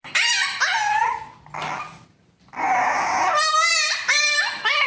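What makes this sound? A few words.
dog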